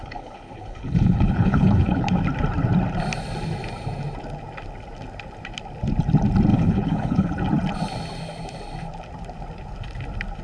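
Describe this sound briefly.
Scuba diver's regulator breathing underwater.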